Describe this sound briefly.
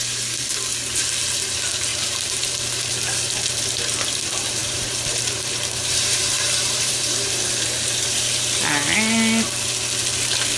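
Raw lamb chunks sizzling and crackling in hot olive oil as they are laid into a stainless steel pot to brown.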